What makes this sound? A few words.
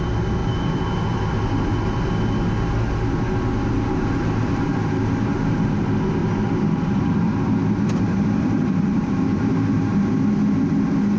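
jet engine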